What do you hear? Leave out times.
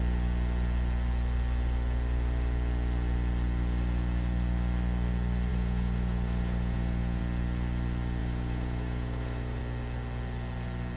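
Steady electrical mains hum with a stack of overtones and a light hiss, and no other sound.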